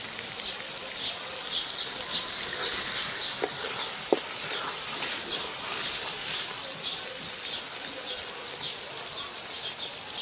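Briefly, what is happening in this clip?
Mutton curry masala sizzling and spitting in a metal pot as it is stirred with a wooden spatula.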